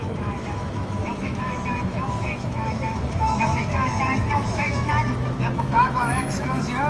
Calçadão de Londrina: Boca Aberta - Boca Aberta
Panorama sonoro: figura pública, vereador de Londrina, conhecido como “Boca Aberta” parado com sua bicicleta motorizada equipada com uma caixa de som em uma esquina do Calçadão de Londrina. O vereador conversava com pedestres. Sua caixa de som emitia críticas a políticos paranaenses, como o governador Beto Richa.
Sound panorama: Public figure, alderman of Londrina, known as "Open mouth" stopped with his motorized bicycle equipped with a sound box in a corner of the Boardwalk of Londrina. The councilman was talking to pedestrians. Its issuance box issued by a politician from Parana, such as Governor Beto Richa.